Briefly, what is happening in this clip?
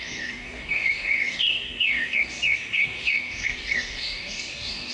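Red-whiskered bulbul singing in repeated bouts of quick, chattering phrases, with short pauses between bouts.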